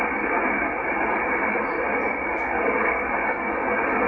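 Steady shortwave static hissing from a Yaesu FTdx10 transceiver receiving in upper sideband, its audio cut off sharply above and below the voice band, with no voice on the channel.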